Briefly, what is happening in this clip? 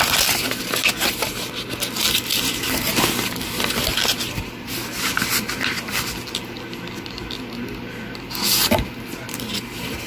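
Plastic wrapping and paper packaging rustling and crinkling as the contents of a mailing box are handled.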